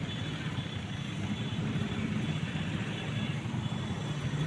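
Steady low hum of car and motorcycle engines in slow-moving traffic.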